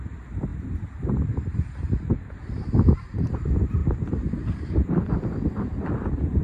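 Wind buffeting the microphone in uneven gusts, heard mostly as a low rumble that surges and falls.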